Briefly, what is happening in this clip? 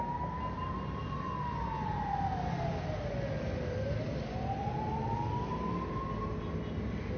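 Ambulance siren in a slow wail.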